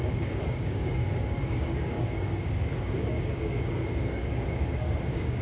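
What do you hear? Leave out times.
Cabin noise of an MTR East Rail Line SP1900 electric train running: a steady low rumble with a faint, steady high whine over it.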